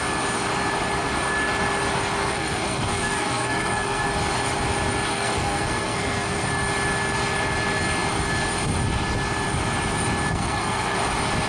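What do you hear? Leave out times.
Steady whine and rush of a parked jet airliner's turbine running at the stand, holding an even pitch throughout.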